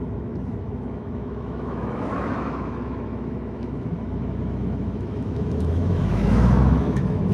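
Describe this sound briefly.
Steady engine and tyre rumble heard inside a moving car, with oncoming vehicles swishing past several times.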